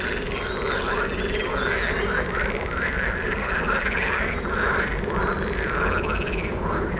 Soundscapes > Nature
Frog concert
Frogs croaking in a pond with some fx to exaggerate a little
frogs, pond